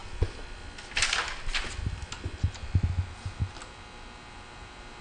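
A brief rustle about half a second in, then a few scattered soft clicks and knocks from a computer keyboard as a value is typed in.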